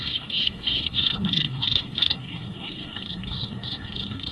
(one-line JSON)
{"title": "Maryhill Locks, Glasgow, UK - The Forth & Clyde Canal 004: Corixidae (water boatmen)", "date": "2020-07-02 18:27:00", "description": "Recorded with a pair of Aquarian Audio H2a hydrophones – socially distanced at 2m in stereo. Left & right channel hydrophones at varying depths under the canal jetty. Recorded with a Sound Devices MixPre-3", "latitude": "55.89", "longitude": "-4.30", "altitude": "36", "timezone": "Europe/London"}